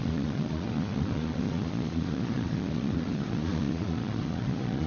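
Steady low hum and rumble of a cruise ship's machinery and ventilation, heard out on deck.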